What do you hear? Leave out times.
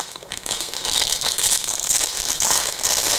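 Silver foil wrapper of a trading-card pack being torn open and peeled off the cards by hand, crinkling and crackling steadily.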